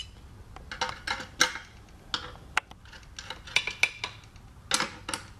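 Steel wrench clinking against the jam nut and spring hardware of a Chromcraft chair's swivel tilt mechanism as the nut on the 3/8 spring bolt is tightened: a string of irregular sharp metallic clicks.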